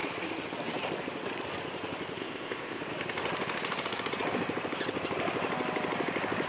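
Small boat's engine running steadily, a rapid even train of pulses that gets a little louder about halfway through.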